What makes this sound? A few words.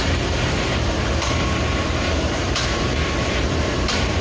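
click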